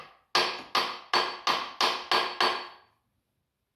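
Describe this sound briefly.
Hammer blows on metal, each with a short ring. First come a few single and paired blows.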